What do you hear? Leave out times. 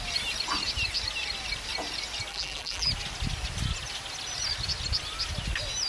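A chorus of birds calling: many short high chirps and lower whistled, sliding notes overlapping throughout.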